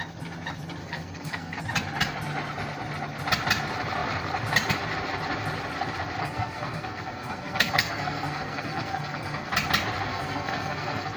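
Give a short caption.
A fishing boat's engine running steadily at idle.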